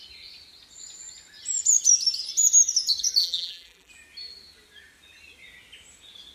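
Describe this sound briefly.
Several forest birds singing and calling.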